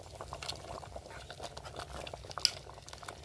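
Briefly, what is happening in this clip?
Dal dhokli simmering in an aluminium pot, a steady crackly bubbling with a low rumble underneath.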